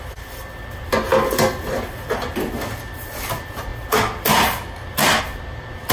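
Sheet-metal patch panel clattering and scraping against the car's inner wheel-well metal as it is handled and pressed into place: a string of sharp knocks and scrapes, the loudest near the end.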